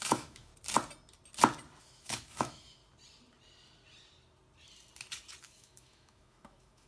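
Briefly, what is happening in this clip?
Fresh green onions being trimmed and torn apart by hand and knife.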